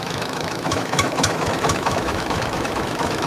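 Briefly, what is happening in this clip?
Motorboat engine of a wooden long-tail boat running on the water with a rapid, even pulse.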